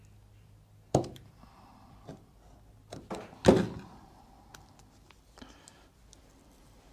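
Handling knocks from hand work on a cable connector and tools on a workbench: a sharp thump about a second in, a few lighter knocks, then the loudest thump about three and a half seconds in, over a faint steady low hum.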